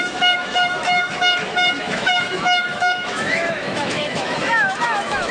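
A horn toots a quick run of short notes on one pitch, about three a second, for roughly three seconds. After that, high-pitched sounds warble up and down.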